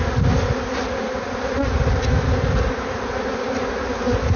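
Honeybees humming steadily from an open hive as the frames are worked, with a single brief knock about two seconds in. The colony is a weak one, dwindled going into winter.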